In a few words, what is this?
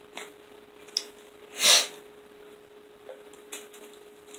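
breathing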